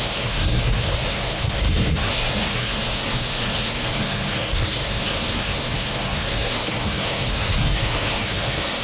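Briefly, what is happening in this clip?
Heavy rain and hail pouring down on pavement and parked cars, a steady dense hiss.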